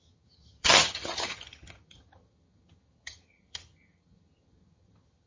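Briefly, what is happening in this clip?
Plastic biscuit packet crinkling as it is handled.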